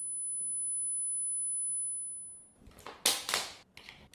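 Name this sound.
tone and handbag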